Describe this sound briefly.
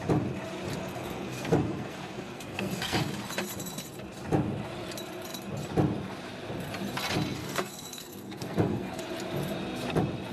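Hinge-making production machine running.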